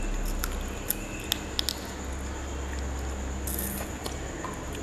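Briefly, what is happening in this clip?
Close-miked chewing of a mutton curry meal eaten by hand, with irregular wet smacks and clicks of the mouth and fingers. A steady low hum runs underneath.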